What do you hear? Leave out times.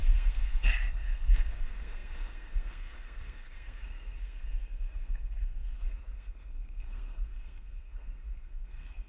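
Seawater sloshing and splashing against the nose of a stand-up paddleboard as it rides through small waves, over a steady low wind rumble on the microphone.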